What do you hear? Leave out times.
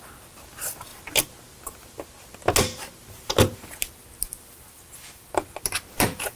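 Plastic push-pin fasteners snapping into a Ford F-150's plastic radiator shroud as the panel is pressed into place.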